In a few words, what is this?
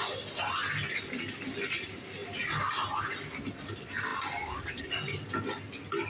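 sizzling pan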